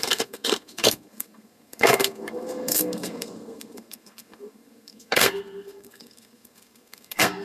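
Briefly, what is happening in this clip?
Sharp metallic clicks and clacks of hand tools working a wire: a wire stripper/crimper on insulated wire.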